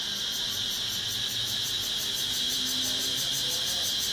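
Cicadas calling from a tree: a loud, steady high shrill with a fast, even pulsing over it.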